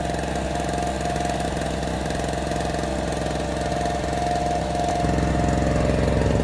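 Small Harbor Freight portable generator running steadily under the light load of a mobile ham radio rig. It gets a little louder about five seconds in.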